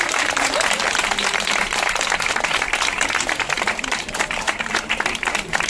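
A small audience clapping steadily at the end of a performance.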